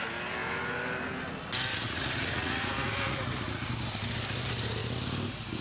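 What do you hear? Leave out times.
Motor scooter engine revving, its pitch rising and falling.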